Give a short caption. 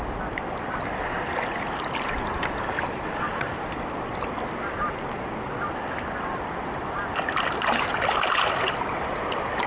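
Water lapping at a rocky shoreline.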